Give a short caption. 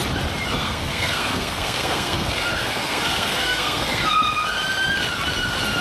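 Steady rush of storm wind and heavy rain, with short, wavering high metallic squeals coming and going from the steel gantry cranes as the wind pushes on them.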